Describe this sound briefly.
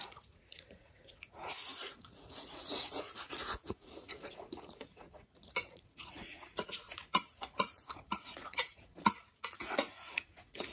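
Two people eating ramen noodles and momos: wet chewing and slurping of noodles, with short clicks of chopsticks against the plates.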